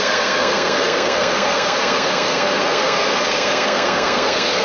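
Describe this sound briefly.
US Marine Corps AV-8B Harrier jump jet's Pegasus turbofan, loud and steady as the jet hovers.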